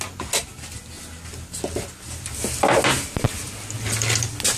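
Handling of a Samsung Galaxy Note II's removed plastic back cover: a few sharp plastic clicks and taps, loudest about three seconds in as the cover is set down on a wooden desk.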